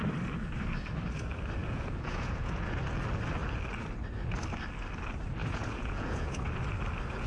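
Wind buffeting the helmet camera's microphone over a steady rumble of mountain-bike tyres on a dirt trail as the bike is ridden.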